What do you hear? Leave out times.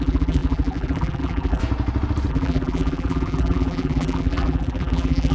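Kawasaki KLR650's single-cylinder engine running with an even, rapid beat as the motorcycle pulls away at low speed.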